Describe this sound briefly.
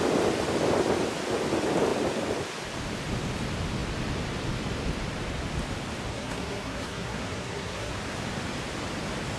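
Strong gusty wind buffeting the microphone, in gusts of up to about 40 mph.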